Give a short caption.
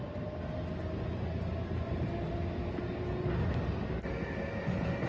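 Sanyo Electric Railway train running, heard from inside the front car: a whine rises slowly in pitch as the train gathers speed.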